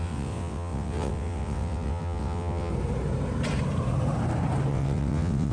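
Chevrolet Silverado pickup's engine running at a steady idle.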